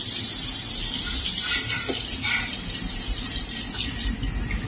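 Water from a tap running steadily into a ceramic washbasin while a child washes his hands under the stream.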